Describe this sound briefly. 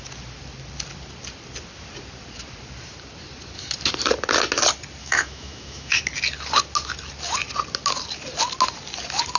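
Hands squeezing, stretching and folding soft slime, giving sticky crackles and small irregular pops and clicks.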